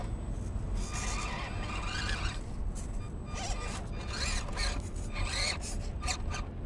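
Axial SCX24 micro RC crawler's small electric motor and gears whirring in short throttle bursts, the pitch rising and falling with each burst, over a steady low rumble.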